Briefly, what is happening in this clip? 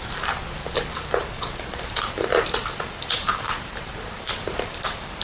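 A person chewing and biting food close to the microphone: irregular wet mouth clicks and crunches, some much louder than the rest.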